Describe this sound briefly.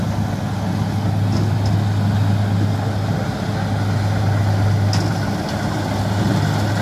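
Kubota DC70 Plus combine harvester's diesel engine running steadily under load while cutting rice, a constant low hum.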